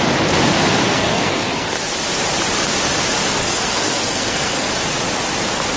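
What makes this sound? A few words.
background noise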